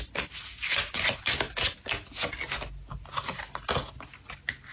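A deck of oracle cards being shuffled overhand, packets of cards slid and slapped from one hand into the other: a quick, irregular run of papery slaps and clicks that thins out near the end.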